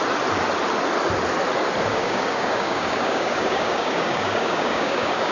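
Shallow rocky creek flowing steadily over stones.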